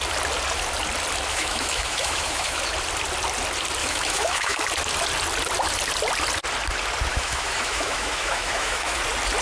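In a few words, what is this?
stream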